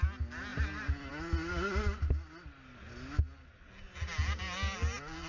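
2014 Kawasaki KX85 two-stroke motocross engine revving hard, its pitch rising and falling with the throttle, with wind buffeting a helmet-mounted microphone. About two seconds in, the throttle is shut off and the engine drops quieter for about a second and a half, then revs back up.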